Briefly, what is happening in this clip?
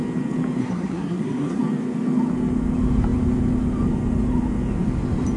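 Steady low drone of a distant engine.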